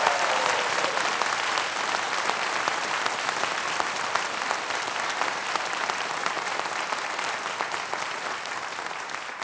Sound effects > Human sounds and actions
Applause in a concert room. I recorded this with Tascam DR-40.
Applause, concert, handclaps, live